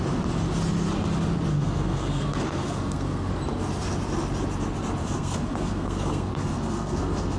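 Chalk writing on a blackboard, a few sharp taps as the chalk strikes the board, over a steady low background rumble.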